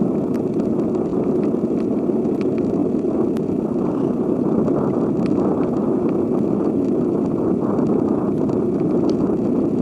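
Steady rushing noise of a bicycle being ridden along a city road, wind and tyre noise together, with a few faint ticks scattered through it.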